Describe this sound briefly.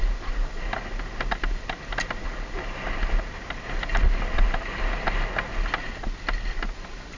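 Mountain bike riding downhill over grass and a rough dirt trail: steady tyre and wind noise with frequent rattles and knocks from the bike as it goes over bumps, a few sharper knocks standing out.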